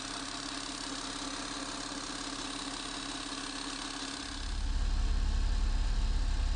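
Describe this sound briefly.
Peugeot 407's 2.7 HDi V6 diesel engine idling, with ticking noises from the alternator pulley, whose overrunning clutch is slipping and upsetting the battery charging.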